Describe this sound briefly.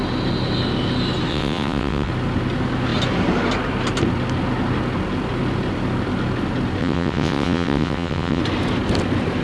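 Steady engine hum and tyre-on-road noise inside a car cruising along a highway, with a few brief higher-pitched sounds now and then.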